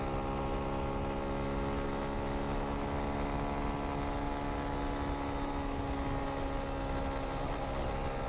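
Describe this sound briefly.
Zontes T350X motorcycle's single-cylinder engine running steadily, its pitch slowly falling as the bike eases off.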